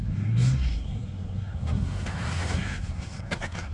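Four-wheel-drive vehicle engine working up a rocky off-road climb, revving in the first second, then running steadily and slowly fading as it pulls away.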